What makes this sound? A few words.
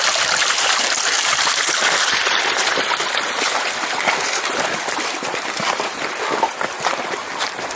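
stream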